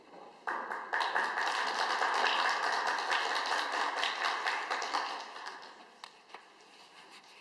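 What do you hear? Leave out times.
Audience applauding.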